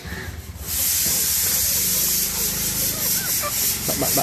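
A steady hiss that starts suddenly about half a second in, with chickens clucking faintly near the end.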